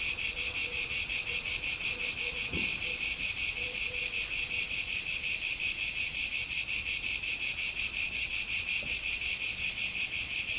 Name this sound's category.
Sound effects > Natural elements and explosions